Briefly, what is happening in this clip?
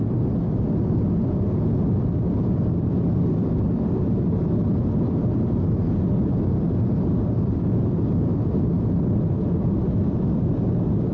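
Airbus A330-200 jet engines heard from inside the cabin over the wing, running at takeoff power as a loud, steady rumble while the aircraft rolls down the runway.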